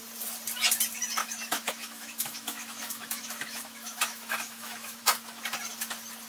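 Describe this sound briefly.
Irregular knocks, clicks and clatter of household items being handled and carried, including a folding metal bed taken up a staircase, over a steady low hum.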